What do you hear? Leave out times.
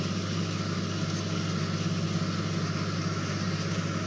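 Tractor engine running steadily under load, heard from inside the cab, while it pulls a field cultivator.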